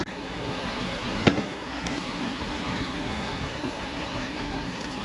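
Steady rush of wind and water noise with no voices, and a single sharp knock about one and a half seconds in.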